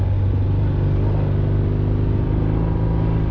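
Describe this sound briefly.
1967 Triumph Bonneville T120's 650 cc parallel-twin engine under way on a gravel road.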